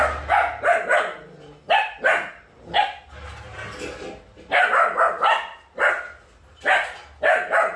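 Belgian Malinois puppies, about 80 days old, barking over and over: short sharp barks in quick runs and pairs, with a lull around two and a half to four and a half seconds in.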